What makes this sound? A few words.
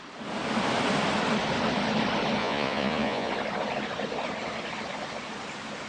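stream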